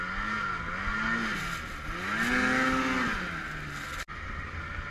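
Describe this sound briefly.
Polaris snowmobile engine running while it is ridden, its pitch rising and falling again and again as the throttle is opened and eased off.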